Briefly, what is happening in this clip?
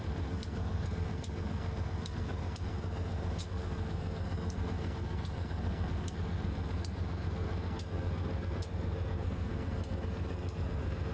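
Diesel locomotives of a stopped Amtrak passenger train idling: a steady low engine hum under a held higher tone.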